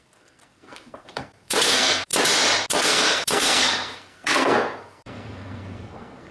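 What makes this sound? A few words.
table saw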